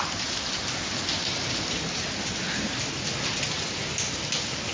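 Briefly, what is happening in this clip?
Heavy hail with rain pelting down on hard ground, fencing and bins: a steady dense hiss peppered with many small sharp ticks of hailstones striking.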